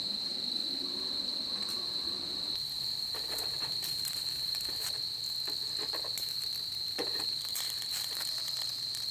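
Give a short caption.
A chorus of night insects trilling steadily on one high pitch.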